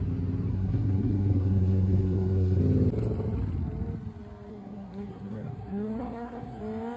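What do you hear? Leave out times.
Motorcycle engines revving as riders wheelie.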